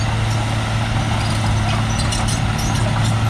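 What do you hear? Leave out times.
Crawler bulldozer's diesel engine running steadily under working load.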